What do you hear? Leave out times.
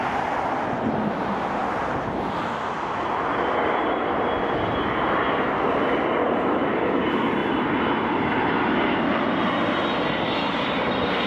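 Boeing 777 freighter's twin GE90 turbofans on final approach with gear down, passing low overhead.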